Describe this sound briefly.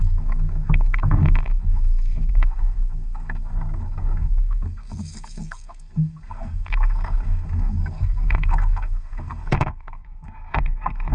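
Water sloshing and slapping against the hull of a small bamboo-outrigger boat, with a steady low rumble of wind on the camera microphone and irregular knocks and creaks from the boat and tackle while a fish is fought on a spinning rod.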